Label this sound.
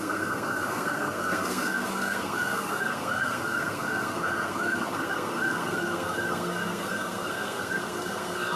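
siren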